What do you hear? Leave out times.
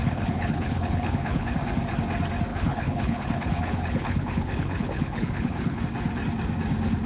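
Diesel engine of a Hyundai mini excavator running steadily while the machine digs and dumps soil, with no pauses.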